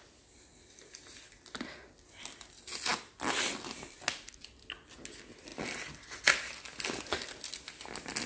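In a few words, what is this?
plastic wrap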